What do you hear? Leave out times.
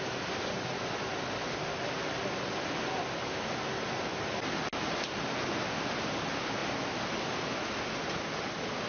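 Steady loud din of a fish-processing line: conveyor machinery running and wash water splashing over the belts.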